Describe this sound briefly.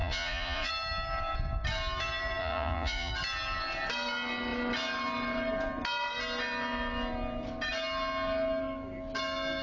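A concerto of five hand-rung church bells on B3, swung full circle on their wheels and striking one after another in a rapid, overlapping sequence as a solemn peal for Mass.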